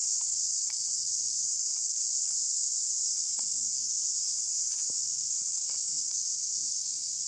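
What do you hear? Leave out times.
A steady, loud, high-pitched drone of insects, with faint brief squeaks from young monkeys wrestling on dry leaves.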